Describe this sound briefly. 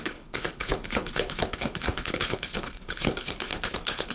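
A deck of oracle cards being hand-shuffled.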